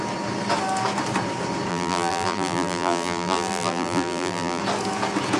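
DXDF500 automatic powder sachet packing machine running: a steady dense clatter of clicks and knocks from its mechanism, with a short tone recurring roughly every second or so as it cycles.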